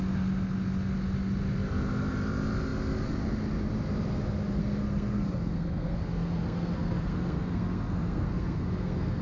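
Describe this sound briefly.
Kawasaki Z650's parallel-twin engine under way. Its note falls.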